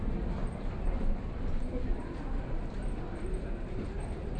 Taipei Nangang Exhibition Center Station - soundwalk
Train Ride, walking in the station, Binaural recordings, Sony PCM D50 + Soundman OKM II